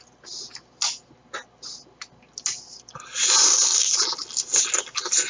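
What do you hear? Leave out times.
Swimming crab shell and legs cracking and crunching as they are bitten and pulled apart by hand, in short irregular crackles and clicks.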